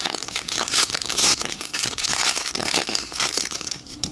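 Foil wrapper of a Pokémon trading-card booster pack crinkling as it is torn open, a dense run of crackles that dies away near the end.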